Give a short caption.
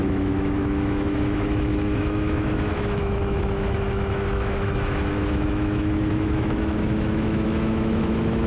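Honda CRF250R's 250 cc single-cylinder four-stroke engine running at full throttle toward its 77 mph top speed.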